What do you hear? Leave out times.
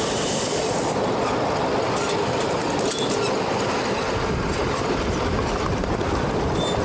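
Ride-on miniature live-steam train running on its track.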